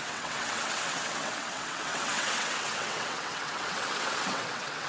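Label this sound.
water wheel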